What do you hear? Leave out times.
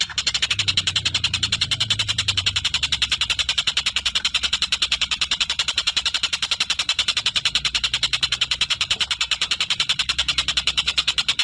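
A tengkek buto bird giving a long, very rapid chattering call, notes packed tightly together in an unbroken run.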